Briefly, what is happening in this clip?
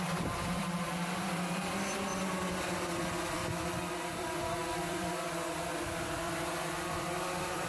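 Aerigon professional cinema drone, a large multirotor, hovering with its rotors and motors giving a loud, steady buzz of several tones.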